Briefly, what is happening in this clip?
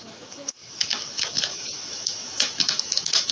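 Keys of a Collège 2D+ scientific calculator being pressed one after another.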